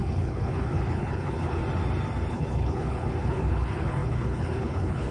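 Butane torch lighter's jet flame burning steadily against a bundle of dried sage, a low, even rushing noise.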